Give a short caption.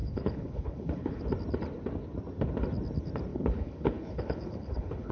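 Aerial fireworks bursting in quick succession: many sharp bangs and crackling reports over a low rumble.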